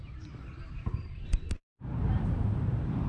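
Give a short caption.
Steady low rumble of road traffic, urban outdoor ambience.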